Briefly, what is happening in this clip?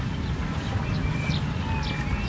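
Small knife peeling a green mango, its blade shaving the skin in quick strokes.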